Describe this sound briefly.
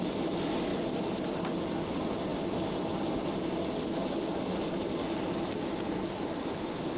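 Steady cabin noise inside a Boeing 757-200 taxiing: the jet engines at low taxi thrust and the air-conditioning running as an even hum and rush, with no rise or fall.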